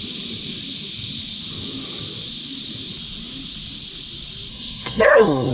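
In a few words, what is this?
dog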